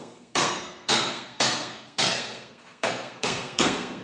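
A hammer striking about seven times, roughly every half second with a short pause midway, each blow ringing on briefly in the hard-floored room.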